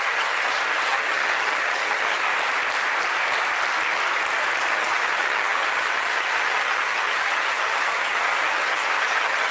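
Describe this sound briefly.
Audience applauding: steady, unbroken clapping from many people that keeps up at an even level throughout.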